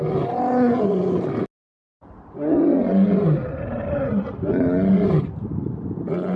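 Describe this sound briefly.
Lion roaring and grunting.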